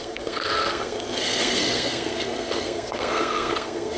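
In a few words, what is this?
room tone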